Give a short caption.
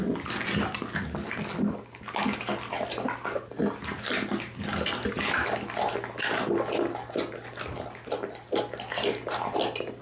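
Pit bull chewing raw meat close to the microphone: wet smacking and licking of lips and tongue, with many irregular short clicks.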